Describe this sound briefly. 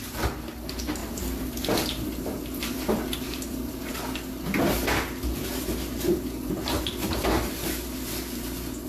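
Scattered knocks and clicks of someone handling things in a kitchen, over a steady low hum.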